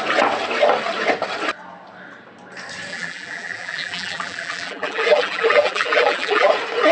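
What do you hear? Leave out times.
Milk poured into a metal pot of roasted semolina and gram flour, splashing into the mixture.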